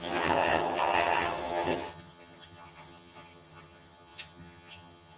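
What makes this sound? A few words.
noodle slurping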